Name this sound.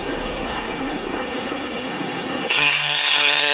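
TIG welder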